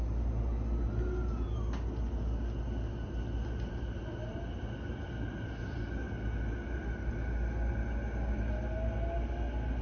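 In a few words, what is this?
electric train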